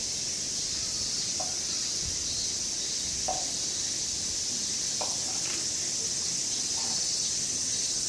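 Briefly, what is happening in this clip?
Summer insects droning: a steady high-pitched hiss that does not let up, with a few faint short chirps scattered through it.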